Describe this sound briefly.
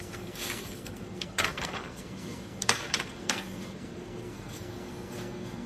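Supermarket ambience: a steady low hum with a few sharp clacks and knocks.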